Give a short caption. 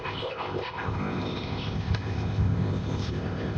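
Busy road traffic with a steady engine hum and vehicle horns honking.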